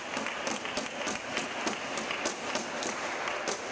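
Sharp, irregular smacks and taps of a badminton rally echoing in a large hall: rackets striking the shuttlecock and players' feet landing on the court, several a second over a steady background hum of the hall.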